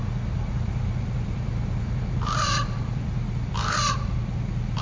Soundscapes > Nature
Raven on Main Street
A loquacious raven perched on the bed of an idling pick-up truck parked at the corner of Main and Front Streets in Whitehorse, Yukon. Recorded in mono on an iPhone Xr on October 1, 2025.